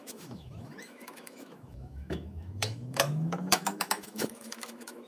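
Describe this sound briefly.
Scattered metal clicks and clinks of a wrench and bolt being worked into a motorcycle's rear shock lowering-kit mount.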